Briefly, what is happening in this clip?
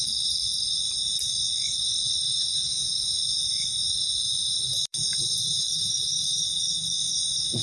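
Night chorus of crickets and other insects: several steady high-pitched trills layered together.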